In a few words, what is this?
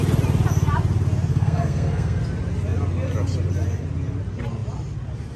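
motor tricycle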